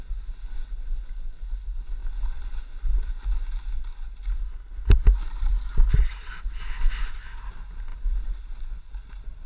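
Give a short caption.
Wind buffeting an action camera's microphone during a fast descent over snow.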